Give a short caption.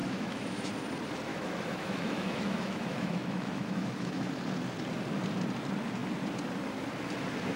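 Steady low rumble of jet airliner engines at an airport.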